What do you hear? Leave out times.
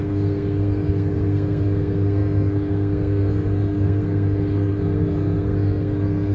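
Aquarium filter pump running with a steady mains hum, over a light wash of moving water.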